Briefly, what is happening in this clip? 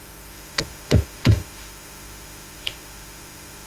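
Battery lantern's push-button switch being clicked.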